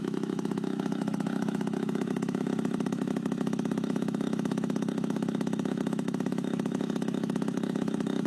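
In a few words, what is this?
model airplane engine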